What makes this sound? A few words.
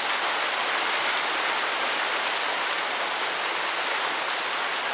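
rain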